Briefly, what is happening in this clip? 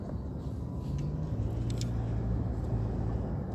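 A road vehicle's engine humming and its road rumble, heard from inside the moving vehicle.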